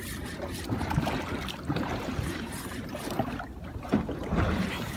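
Wind on the microphone and water lapping against a small fishing boat's hull, with a few irregular dull knocks.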